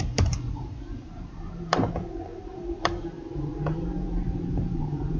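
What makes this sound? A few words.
computer keyboard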